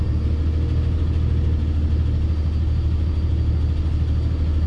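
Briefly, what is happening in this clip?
DAF CF truck's diesel engine running steadily at low revs, a deep even rumble.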